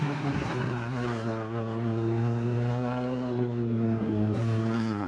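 Mitsubishi Lancer Evolution X rally car's turbocharged four-cylinder engine running hard at near-steady high revs as the car drives through the stage. The note cuts off just before the end.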